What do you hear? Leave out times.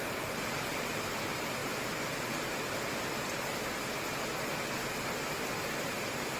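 Heavy rain falling steadily, a dense even hiss.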